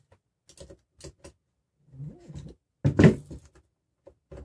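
Scattered light clicks and knocks as hands handle a printed Greg's extruder and small metal parts and tools on a table, with one louder knock about three seconds in.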